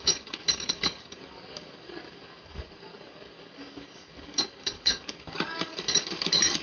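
Sewing machine: scattered metallic clicks and clinks as the trimmed net fabric is positioned under the needle, then the machine starts stitching near the end in a quick run of rapid clicks.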